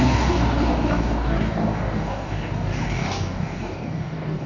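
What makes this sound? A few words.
truck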